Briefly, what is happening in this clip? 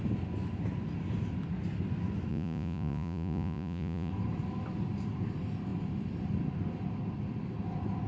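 Union Pacific freight train's covered hoppers and tank cars rolling past, a steady rumble of steel wheels on the rails, with a faint steady high whine above it.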